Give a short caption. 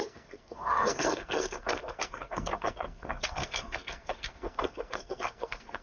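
Close-miked chewing of soft oden skewers (fish balls, fish cakes and fried tofu): wet mouth clicks and smacks all through.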